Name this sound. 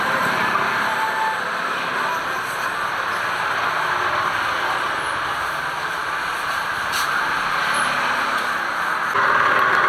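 traffic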